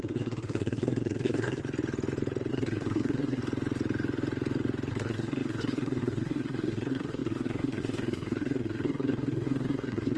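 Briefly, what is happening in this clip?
Quad bike (ATV) engine running as it is ridden.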